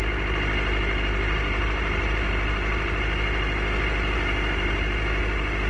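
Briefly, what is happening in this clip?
Motorcycle engine idling at low revs, a loud, steady low rumble.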